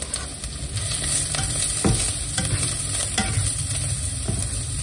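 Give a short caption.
Onion and garlic sizzling in light oil in a nonstick frying pan, stirred with a spatula that clicks and scrapes against the pan now and then.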